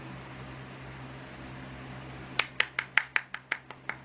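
Steady low room hum, then past halfway a quick run of light hand claps, about six a second.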